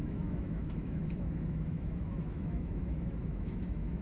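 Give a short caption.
Cabin noise of an Airbus A320-214 taxiing after landing: its CFM56 engines run steadily at idle thrust, heard from a window seat over the wing as a constant low rumble and hum.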